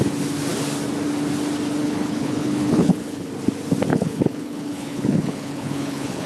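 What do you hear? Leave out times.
Motorboat engine running steadily, with wind rushing over the microphone.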